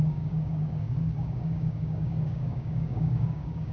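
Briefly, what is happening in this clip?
Interior of a Hong Kong MTR East Rail Line R-Train electric multiple unit in motion.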